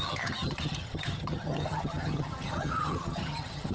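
Indistinct voices over a continuous, uneven low rumble, with a few faint clicks.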